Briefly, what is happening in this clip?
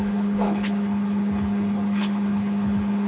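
Machinery running with a loud, steady, even-pitched hum.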